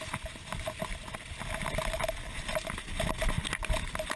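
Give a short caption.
Mountain bike rolling fast over a rough, leaf-strewn dirt track, the bike and camera rattling with dense, irregular knocks and clicks from the bumps over a steady rumble of tyres on the ground.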